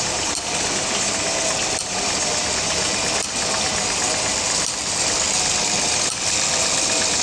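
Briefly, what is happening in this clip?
Mechanism of a moving nativity scene running.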